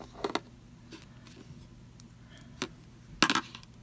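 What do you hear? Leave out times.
Scattered light clicks and taps as a heavy metal cocktail ring is picked up and turned between fingers with long nails, metal knocking against nails and the tabletop.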